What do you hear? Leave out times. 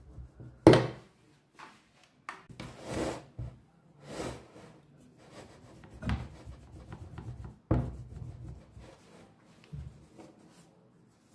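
A rolling pin rolled and pressed across the rim of a frying pan to cut away overhanging dough, with rubbing and scraping and several sharp knocks.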